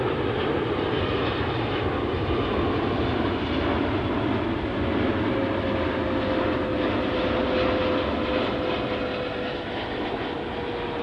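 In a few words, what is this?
jet airliner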